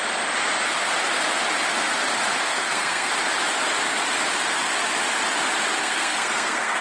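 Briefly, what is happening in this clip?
Ouzoud Falls, a large waterfall pouring down a cliff into its pool: a loud, steady, unbroken rush of falling water.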